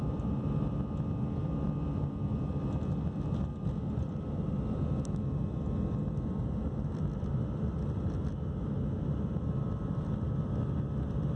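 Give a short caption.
Airbus A319-100 jet engines heard from inside the cabin over the wing, running at take-off thrust as the airliner rolls down the runway.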